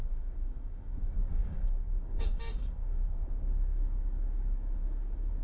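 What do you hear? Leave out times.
Steady low road and engine rumble from inside a moving car's cabin, with short car-horn toots.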